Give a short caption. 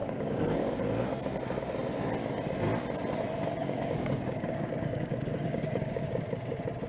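Lambretta scooter's two-stroke single-cylinder engine, heard from on board.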